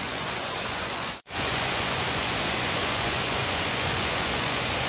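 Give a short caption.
Waterfall.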